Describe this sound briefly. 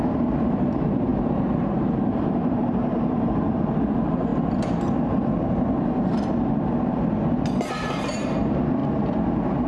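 Forge burner running with a steady rushing noise throughout.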